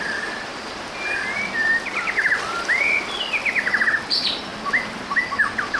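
Wild birds singing over a faint steady background hiss: a short level whistle repeated a couple of times, then from about a second and a half in a run of chirps, upward-sweeping whistles and quick rattling trills.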